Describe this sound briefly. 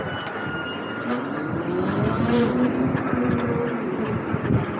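Zero SR/F electric motorcycle moving slowly.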